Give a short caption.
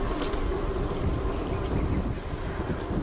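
Wind buffeting a bike-mounted camera's microphone over the rumble of mountain bike tyres rolling on pavement.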